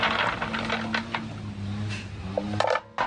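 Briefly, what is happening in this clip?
Clam shells clinking and clattering against one another and the aluminium basin as they are scrubbed by hand in water, with dense clicking.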